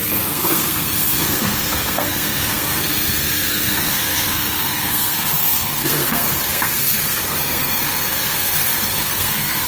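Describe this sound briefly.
Dry offset round bucket printing machine running: a steady hiss with irregular clicks and clacks as plastic buckets are fed, printed and carried along the conveyor.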